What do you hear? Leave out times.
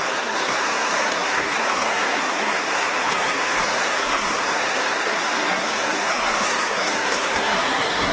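Steady rushing of a mountain trout stream's flowing water.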